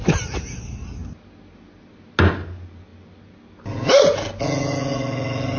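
A dachshund barks once, loud and sharp, about three and a half seconds in, followed by a steady low drone for a couple of seconds.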